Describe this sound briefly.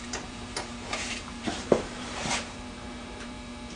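Steady mains hum with scattered light clicks.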